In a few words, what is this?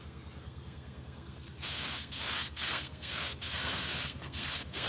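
spray gun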